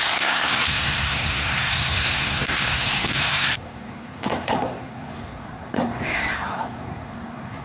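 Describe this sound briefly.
Egg-dipped gimbap slices frying in oil in a pan.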